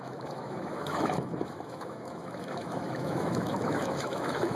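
Water washing and lapping around a kayak, a steady noisy wash, with a couple of sharp bangs, one about one and a half seconds in and one near the end.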